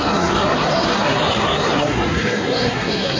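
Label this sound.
outdoor ambience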